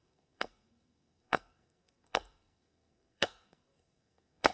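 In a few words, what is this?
hatchet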